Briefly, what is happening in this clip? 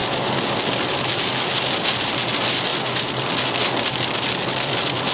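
Heavy thunderstorm rain pelting the roof and windscreen of a moving car, heard from inside the cabin: a dense, steady hiss studded with countless sharp drop impacts over a low, steady hum.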